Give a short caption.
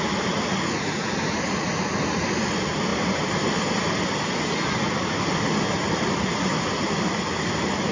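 Water rushing through the sluices at the base of a closed wooden canal lock gate, churning into white water in the chamber below as the lock levels: a loud, steady roar.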